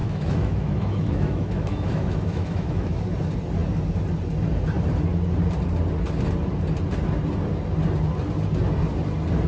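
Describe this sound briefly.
Vintage A-type electric tram heard from inside the car while running: a steady, loud low rumble of steel wheels on the rails and the traction motors.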